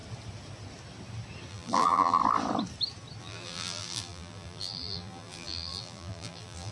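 A broody Aseel hen gives one harsh, rough growl about two seconds in, her warning as a hand reaches under her. Newly hatched chicks peep faintly a few times afterwards.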